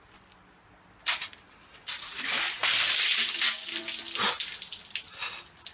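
Ice water dumped from a galvanized metal bucket over a person, with a loud splash about two and a half seconds in. Smaller splashes and drips follow and fade out.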